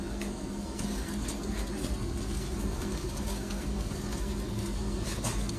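Steady low rumble and hum inside a train passenger coach, with a few faint crackles from a snack packet being opened.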